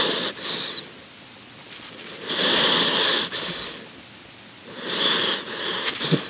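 A sleeping dog breathing noisily, three breaths about two and a half seconds apart, each a longer draw followed by a short one. The last breath ends with a couple of small clicks.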